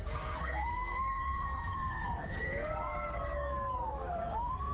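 Several riders screaming on a drop-tower elevator ride as it drops, in long overlapping wails that rise and fall in pitch. A steady low rumble runs underneath.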